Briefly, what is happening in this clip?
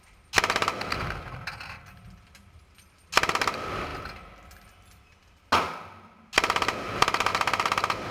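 Belt-fed MG42 machine gun firing a series of short automatic bursts, very rapid shots in each.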